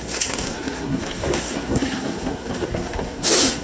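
Small clicks and low clatter from a person eating spicy noodles close to the microphone, with one short loud rushing noise about three and a half seconds in.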